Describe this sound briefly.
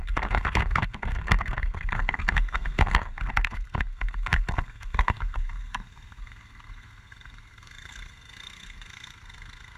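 Quad bike (ATV) engine running during a ride, with many sharp knocks and rattles over it.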